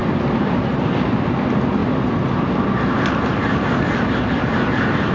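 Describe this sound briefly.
Cabin running noise of a JR Central N700 series Shinkansen, heard from inside a motor car: a steady, even rumble of the train at speed.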